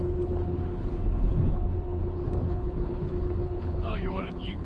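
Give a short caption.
Chairlift machinery running.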